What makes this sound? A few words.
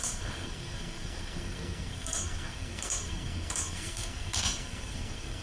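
computer mouse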